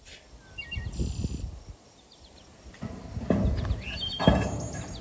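Metal spade scraping and scooping ash off packed ground, three scrapes about a second apart in the second half, the middle one loudest. Small birds chirp over it.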